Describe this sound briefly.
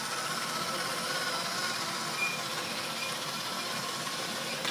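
Model railway train running along the track: a steady whirr and hiss of the small electric motor and wheels on the rails.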